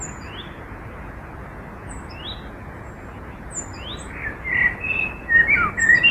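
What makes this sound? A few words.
birds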